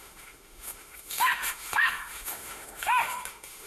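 Small dog barking three times in alarm, in short sharp barks, at a trash bag it takes for an intruder.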